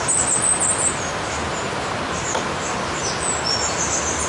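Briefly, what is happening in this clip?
A river rushing over rocks, a steady hiss of running water.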